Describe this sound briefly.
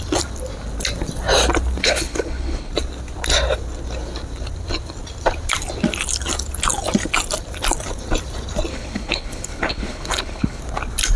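Close-miked chewing and mouth sounds of a person eating smoked pork and sticky rice by hand: many short, irregular wet clicks and smacks, picked up by a clip-on microphone.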